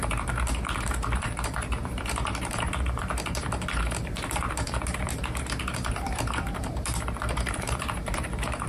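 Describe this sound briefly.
Continuous fast typing on a Cidoo ABM066 Alice-layout mechanical keyboard with lubed Cherry MX Silent Red switches, Cherry-profile PBT keycaps and foam and tape mods: quiet, dense keystrokes with a steady low hum underneath.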